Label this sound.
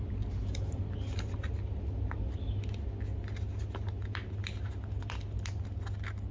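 clicks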